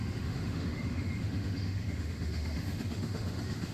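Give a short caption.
Union Pacific double-stack intermodal train's well cars rolling past, their steel wheels running on the rails in a steady, continuous noise that is strongest low down.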